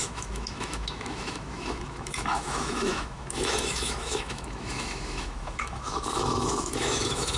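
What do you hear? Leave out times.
Biting and chewing a block of red-coloured ice: repeated crisp crunches and scraping of teeth on ice.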